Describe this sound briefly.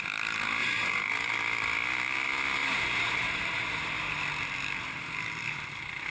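Race ATV's engine heard on board, revving up and backing off through a wooded dirt trail, with a few sharp knocks from the ride.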